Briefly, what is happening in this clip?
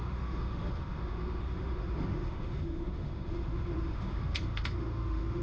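Chenglong concrete mixer truck's diesel engine running under load as the truck drives off, heard from inside the cab.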